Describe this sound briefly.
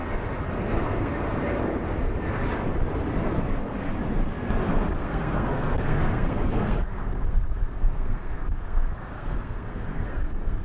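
Boeing 737-500's CFM56-3 turbofan engines running at taxi power: a steady jet rumble with a faint whine.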